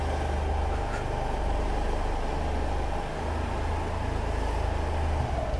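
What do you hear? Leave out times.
Honda Activa 6G scooter engine running while riding.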